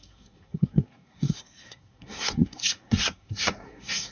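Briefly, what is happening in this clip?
Fingers rubbing and pressing paper and card down onto a freshly glued book spine to make it stick: a series of short, irregular rubbing and scraping strokes.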